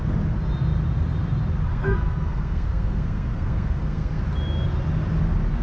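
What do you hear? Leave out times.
Steady rumble of street traffic.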